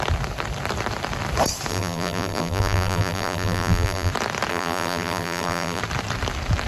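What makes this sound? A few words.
golf club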